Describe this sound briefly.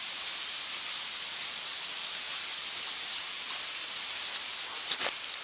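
Steady, even rushing hiss of a waterfall.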